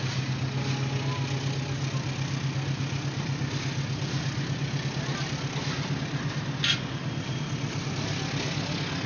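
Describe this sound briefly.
Passenger train's diesel engine idling: a steady low throb.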